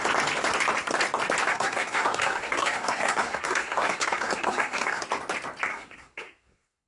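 A small audience applauding, many hands clapping together; the applause starts just after the start and stops about six seconds in.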